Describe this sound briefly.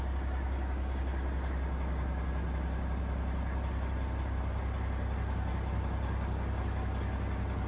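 Freightliner Classic XL semi truck's Detroit diesel engine idling with a steady deep rumble.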